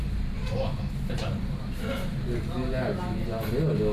上海浦東新區 - In the ramen shop
In the ramen shop, Binaural recording, Zoom H6+ Soundman OKM II
Shanghai, China, 21 November 2013, ~12:00